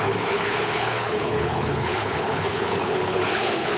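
Monster truck engines running loud with a steady drone, as a truck drives hard up a dirt ramp into a jump near the end.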